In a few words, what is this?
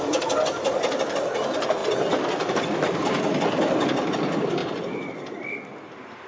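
steam locomotive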